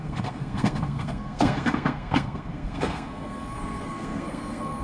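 Alpine coaster sled rolling along its steel rails: a steady rumble broken by irregular clacks and knocks, with a steady whine joining about halfway through.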